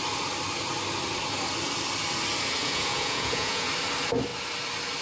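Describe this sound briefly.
Large vertical band sawmill running with a steady, even hiss from its spinning blade and wheels.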